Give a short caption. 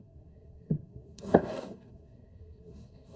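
Kitchen knife slicing cherry tomatoes in half on a wooden cutting board.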